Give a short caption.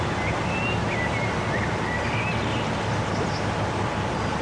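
Steady outdoor background noise in open country.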